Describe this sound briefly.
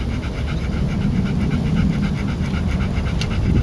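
Greater Swiss Mountain Dog panting steadily.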